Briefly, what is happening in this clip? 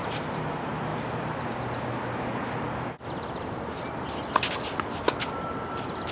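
Tennis ball struck by racquets and bouncing on a hard court during a rally: a string of sharp pops at uneven intervals over steady background noise.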